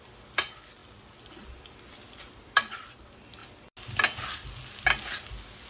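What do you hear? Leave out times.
Wooden spatula stirring and tossing egg noodles with vegetables in a hot stainless steel pan: irregular knocks and scrapes of the spatula against the pan over a steady sizzle of frying.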